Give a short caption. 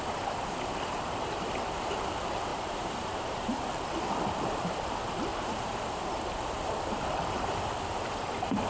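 Steady rush and ripple of shallow river water running over rocks. Scattered small splashes come from a kayak paddle.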